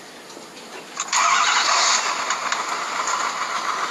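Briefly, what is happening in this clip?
A 2011 Ford F-250's 6.7 L Power Stroke turbo-diesel V8 starting: a few faint clicks.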